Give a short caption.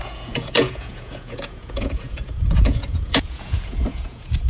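Scattered clicks and taps of insulated copper wires and hands working inside a sheet-metal spa disconnect box, as the line-side hot conductors are routed into place.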